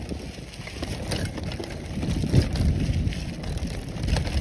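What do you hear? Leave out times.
Mountain bike tyres rolling over dry leaves and twigs on a dirt trail: a continuous crunching and crackling over a low rumble from the bumpy ride.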